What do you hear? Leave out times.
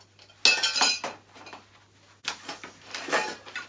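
Metal tins and steel bowls clattering and clinking in a plastic tray, a dog's noise box, as a dog roots through them.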